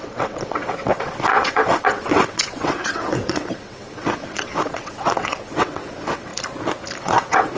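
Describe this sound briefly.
Close-miked mouth sounds of eating rice and fish curry: steady wet chewing with frequent crisp crunches from bites of a whole raw onion, and a few louder bites near the two-thirds mark.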